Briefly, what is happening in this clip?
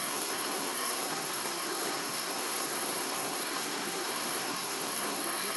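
Kerosene-fired model gas turbine of a 5-inch gauge GT3 locomotive running, a steady rushing noise topped by a high whine.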